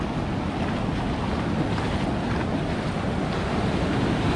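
Ocean surf washing and rushing around a wader's legs in the shallows, a steady rush of foaming water, with wind buffeting the microphone.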